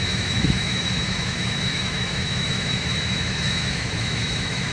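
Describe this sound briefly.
Car hood being opened.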